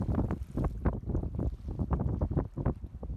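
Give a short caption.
Wind buffeting the microphone: a loud, low rumbling noise that swells and drops irregularly in gusts.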